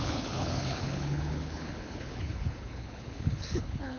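A road vehicle passing: a steady rush with a low hum that eases after about two seconds, and a short knock near the end.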